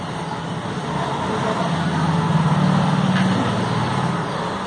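A motor vehicle passing by: a low engine hum that swells to its loudest about three seconds in, then fades.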